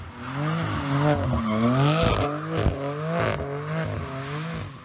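BMW F82 M4's S55 3.0-litre twin-turbo inline-six, fitted with Akrapovič downpipes and a stainless performance exhaust with 200-cell catalysts, revving up and down repeatedly. Two short rushing bursts come in the middle, and the sound fades in at the start and out at the end.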